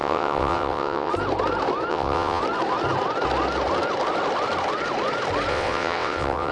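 Emergency-vehicle siren in a fast yelp, its pitch sweeping up and down about two and a half times a second, with a low pulsing rhythm underneath.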